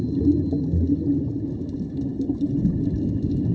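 Scuba divers' exhaled air bubbling up through the water, heard underwater as a steady low rumble.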